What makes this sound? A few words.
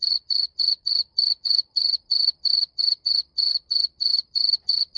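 cricket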